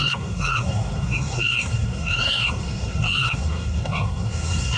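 A baby monkey's calls: a string of about eight short, high-pitched cries, each rising and falling in pitch, some louder than others.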